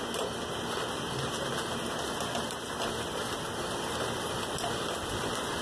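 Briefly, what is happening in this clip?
Steady rain falling, a constant hiss with scattered drops ticking close by.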